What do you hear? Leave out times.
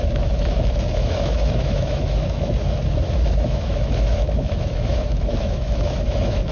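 Steady road noise inside a car driving on a wet highway in heavy rain: engine and tyres on the soaked road, with rain hitting the windscreen.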